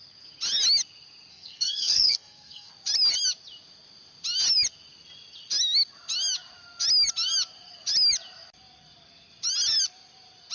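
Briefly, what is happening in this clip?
Bird-lure recording of brown-throated sunbirds' agitated chattering: quick runs of sharp, high chirps in loud bursts with short gaps between, over a steady high-pitched tone.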